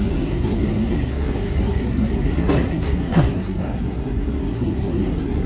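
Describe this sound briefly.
A train running at a station platform: a steady low rumble with a constant hum, broken by a few sharp clicks and knocks.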